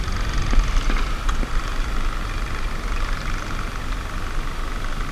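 Wind buffeting the microphone with a steady hum from the boat's motor, and light water sloshing as a pike is held in the water beside the boat.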